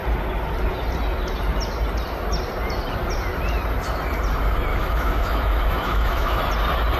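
A small bird calling a run of short, downward-sliding chirps, about two a second, over steady outdoor noise and a low wind rumble on the microphone. Near the end the noise of an approaching train builds.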